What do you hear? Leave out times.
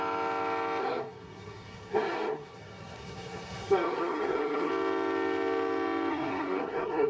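Two EMD F-unit diesel locomotives approaching with a steady engine rumble.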